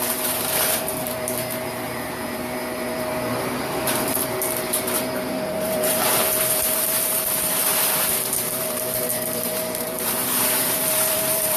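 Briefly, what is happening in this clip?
Shark Navigator upright vacuum running on carpet, its motor whining at a steady pitch under a high rushing hiss. Irregular crunching and rattling come through as the brush roll sucks up fine gritty dirt and small debris.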